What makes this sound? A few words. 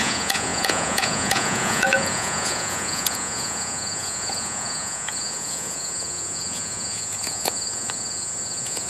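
knife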